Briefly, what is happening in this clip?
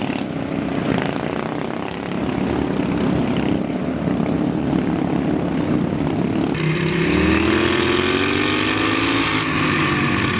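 Small engines of racing ride-on lawnmowers running as a pack goes round a dirt track.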